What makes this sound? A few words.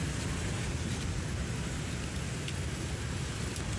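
traffic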